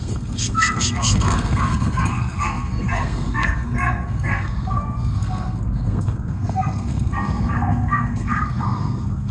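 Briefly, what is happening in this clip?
A dog barking and yipping in repeated short bursts, over a steady low hum.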